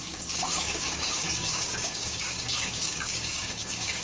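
Steady rushing noise with a low hum underneath.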